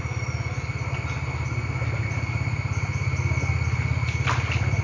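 A low, rapidly pulsing rumble like an engine running, with steady high-pitched tones above it. It grows slightly louder, then cuts off suddenly at the end.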